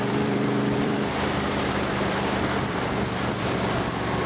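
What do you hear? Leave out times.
Factory Five Cobra replica's Ford small-block V8 heard from its open cockpit, cruising.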